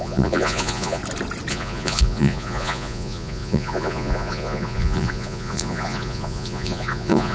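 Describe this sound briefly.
Wooden canoe being paddled.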